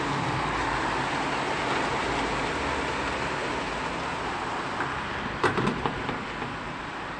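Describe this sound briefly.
Heavy rain pouring down, a dense steady hiss.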